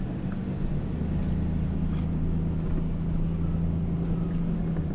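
Vehicle engine running at a steady pitch with road noise, heard from inside a car as it drives. The engine hum sets in about half a second in and fades shortly before the end.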